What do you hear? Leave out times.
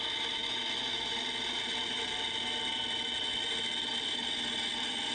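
High-speed whine of a dry, unlubricated 3D-printed PLA straight-cut spur gear train and its electric drive motor.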